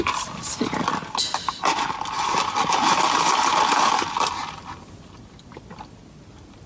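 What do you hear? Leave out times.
Plastic iced-coffee cup, straw and ice being handled.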